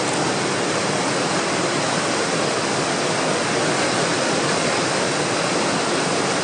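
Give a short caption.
Skookumchuck tidal rapids rushing at a big tidal exchange: a steady, loud wash of whitewater breaking around a large standing wave.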